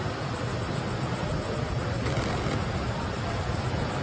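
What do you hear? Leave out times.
Steady ambient hiss with a low hum.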